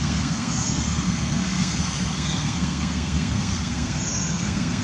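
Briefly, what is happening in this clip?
Steady background noise, a low rumble with hiss and no distinct events, easing slightly in loudness.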